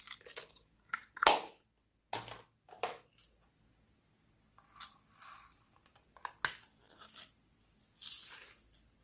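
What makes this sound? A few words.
zipper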